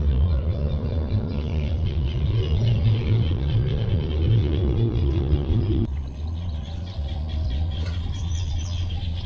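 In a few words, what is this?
motor, birds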